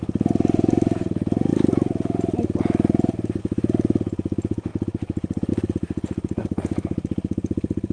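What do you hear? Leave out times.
Sinnis Blade X trail bike's engine running at low, steady revs.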